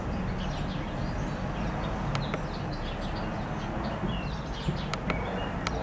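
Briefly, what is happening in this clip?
Small birds chirping repeatedly over a steady low hum, with a few sharp clicks scattered through.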